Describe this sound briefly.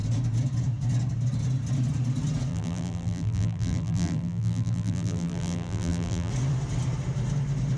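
A 1968 Chevrolet Camaro SS's 383-stroker small-block V8 running steadily, heard close at its exhaust tips.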